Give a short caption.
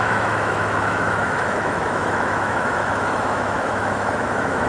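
Distant roar of a Boeing 747-400's four turbofan engines at takeoff power as the airliner rolls down the runway, a steady noisy rumble that eases slightly.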